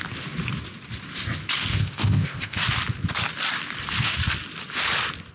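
Footsteps crunching and rustling through a deep layer of dry fallen leaves, in uneven crunches that die away near the end.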